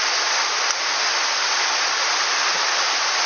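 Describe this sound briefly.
Steady rushing of a small waterfall falling into a pool, together with a mountain stream running over stones.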